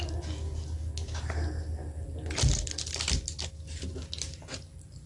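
Sharp clicks and knocks with light paper rustling as a burger wrapper is handled on a table; the loudest knock comes about two and a half seconds in, with a second, smaller one about half a second later.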